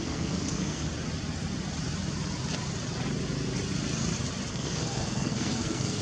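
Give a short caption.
Steady outdoor background noise: a low rumble with a high hiss above it, and no distinct calls or knocks.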